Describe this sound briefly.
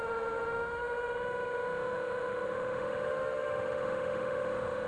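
FPV quadcopter's brushless motors and propellers whining at a steady pitch in flight, recorded on board by the DJI Action 2 mounted on the quad.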